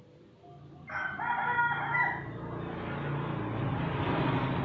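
A rooster crows once, about a second in. After the crow, the rumble of an approaching motor vehicle swells and keeps getting louder.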